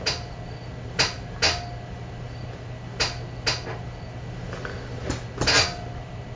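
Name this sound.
hand slaps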